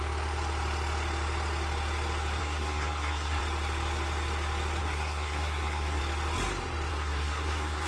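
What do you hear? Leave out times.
Diesel pickup engine idling steadily: a Dodge 2500's 24-valve Cummins inline-six.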